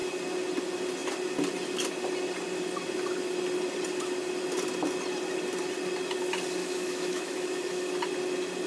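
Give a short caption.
Conveyor pizza oven running: a steady fan and motor hum with a constant tone, broken by a few faint clicks.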